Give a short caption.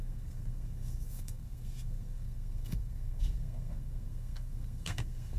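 Trading cards being handled on a table: a handful of brief rustles and slides as cards are picked up and moved, over a steady low hum.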